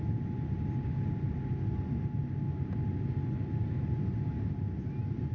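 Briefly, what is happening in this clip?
Cabin noise inside a Boeing 787 Dreamliner climbing after takeoff: the steady, loud roar of the engines and airflow, with one constant tone held above it.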